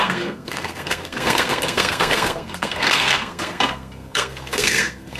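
Small hard-plastic doll furniture pieces clicking and clattering together while clear plastic packaging bags rustle, in irregular bursts.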